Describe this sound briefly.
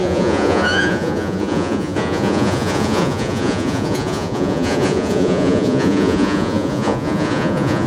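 Diesel switcher locomotive approaching at the head of a freight train: its engine running steadily, with the rumble and clatter of the locomotive and cars rolling over the rails.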